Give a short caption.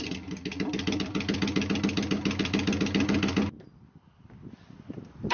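Kawasaki VN800's V-twin running through open stainless steel Longshot exhaust pipes with no dB-killer baffles fitted, its revs rising and falling.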